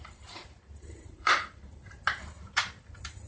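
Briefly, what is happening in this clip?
Crosman 760 Pumpmaster BB rifle being handled and worked: about ten separate mechanical clicks and clacks.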